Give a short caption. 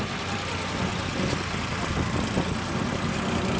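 A tractor engine running as the tractor drives close past, mixed with the engine of a single-engine light aircraft coming in to land.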